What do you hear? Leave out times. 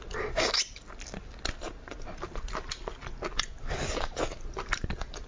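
Close-miked eating sounds: wet chewing, smacking and crunching of sauced beef bone marrow and the meat on the bones, with many small mouth clicks.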